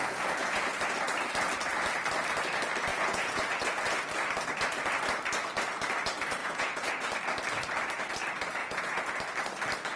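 Audience applauding, a dense, steady round of clapping from a roomful of people that begins to fade near the end.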